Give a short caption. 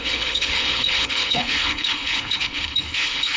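Scattered small pops and clicks over a steady hiss, with a faint regular ticking.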